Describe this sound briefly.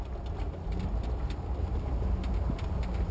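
Cabin noise inside a Suzuki 4x4 driving over a rough dirt trail: a steady low engine and road rumble, with many small knocks and rattles from the body jolting over bumps. The engine pitch rises and falls a few times as the driver works the throttle.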